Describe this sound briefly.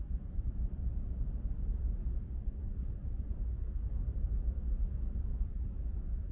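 Steady low rumble aboard the car ferry MV Armorique as she comes into port: the ship's engines and machinery running.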